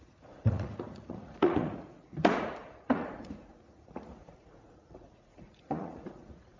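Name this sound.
footsteps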